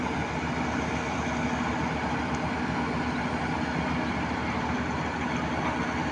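A large mobile crane's diesel engine running steadily while it hoists a concrete bridge girder.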